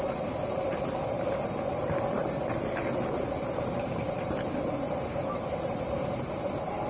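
Steady, high-pitched chorus of insects in the woods, unbroken throughout. A few faint clicks and knocks between about a half and three seconds in, as the metal lid of a glass jar is unscrewed.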